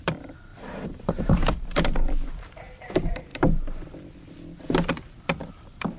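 Irregular knocks and clicks of gear being handled in a kayak while fishing with a hand reel, with a louder low rumbling bump between about one and a half and two and a half seconds in.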